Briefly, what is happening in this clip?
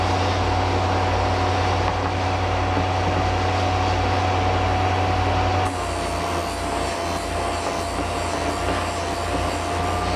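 A Vevor drill bit sharpener's motor runs with a steady whine while a drill bit is ground against its wheel, giving a rasping grind.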